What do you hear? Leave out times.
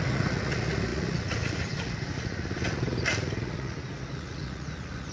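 Road traffic: a steady rumble of vehicle engines.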